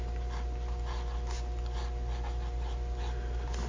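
Broad steel-and-gold nib of a Platinum 3776 fountain pen faintly scratching across paper in short strokes as numerals and letters are written, over a steady low electrical hum.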